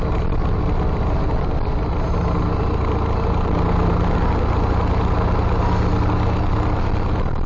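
Motorcycle engine running steadily at cruising speed, with wind and road noise.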